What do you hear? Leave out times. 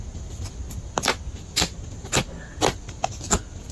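Glossy slime being mixed.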